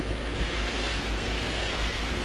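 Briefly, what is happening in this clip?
Wind buffeting the microphone on the open deck of a moving car ferry, over a steady rush of water along the hull that swells now and then.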